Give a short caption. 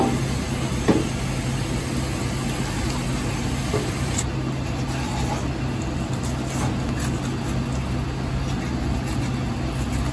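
Knife work and handling of a fish on a plastic cutting board over a stainless steel sink, over a steady low hum.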